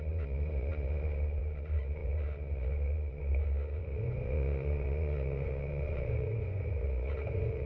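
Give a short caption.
Polaris RZR side-by-side's engine running at low driving speed.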